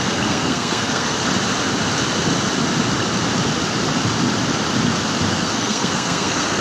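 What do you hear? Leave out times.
The Melamchi River in flood, a torrent of muddy, silt-laden water rushing over its rocky bed: a loud, steady rushing noise.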